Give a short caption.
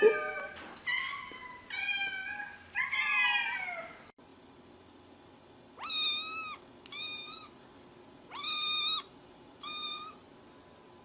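Cats meowing in a string of short calls. First a few meows rise and fall in pitch.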